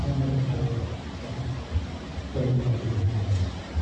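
Speech: a man talking in a low voice, his words running on in short phrases.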